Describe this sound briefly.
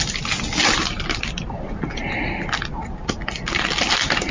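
Foil wrapper of a Match Attax trading-card pack being torn open and crinkled in the hands. It comes in two spells of crackling with a short lull between.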